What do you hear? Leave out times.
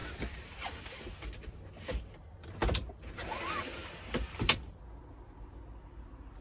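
Handling noises in a van cab: knocks, clicks and rustling as someone climbs between the front seats and works at the windscreen. A few sharp thumps stand out.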